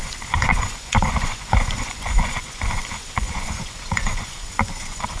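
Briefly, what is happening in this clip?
Footsteps on a dirt path and the handling of rubber snorkel gear, heard as irregular clicks, knocks and low thumps with some rustling.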